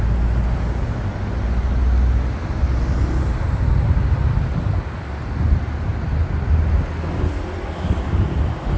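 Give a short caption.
Road traffic noise: a steady low rumble of passing cars and trucks.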